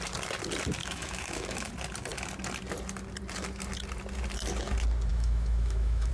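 Plastic snack packet crinkling and crackling as it is torn open and handled, in quick irregular crackles; near the end a low rumble takes over.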